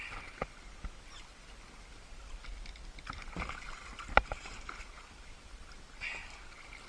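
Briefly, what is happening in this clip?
Water splashing and lapping beside a kayak as hooked bluefish thrash at the surface, with a few sharp knocks.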